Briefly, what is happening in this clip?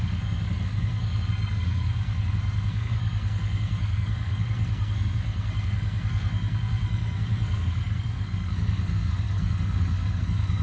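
2021 Triumph Bonneville T100's 900 cc liquid-cooled parallel twin with a 270-degree firing order, idling steadily.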